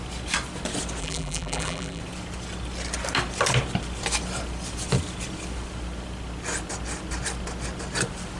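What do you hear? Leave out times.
Cardstock paper pieces being handled and set down on a cutting mat: faint, scattered light taps, clicks and rustles at irregular moments.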